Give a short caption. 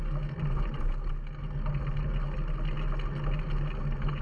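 Steady wind buffeting on a bike-mounted action camera's microphone, with the rumble of a mountain bike's knobby tyres rolling over a sandy, bumpy dirt track and occasional knocks and rattles from the bike.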